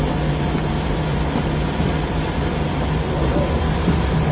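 Steady low mechanical hum with a constant low tone beneath it, unchanging throughout.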